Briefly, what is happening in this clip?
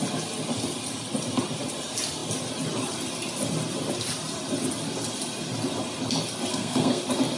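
Steady rain falling, with scattered drop ticks, mixed with the low rumble of a train ride.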